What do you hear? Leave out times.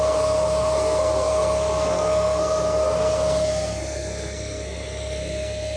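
Vacuum fan of a four-row Agria pneumatic corn planter whining steadily at one high pitch over the running IMT 549 tractor's engine.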